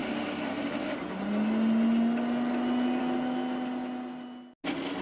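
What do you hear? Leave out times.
Electric mixer-grinder (mixie) motor whirring as it grinds soaked chana dal in its steel jar.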